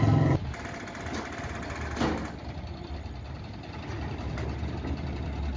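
Diesel engine of a mobile crane running steadily, with a single sharp metallic clank about two seconds in. It follows a loud low hum that cuts off abruptly in the first second.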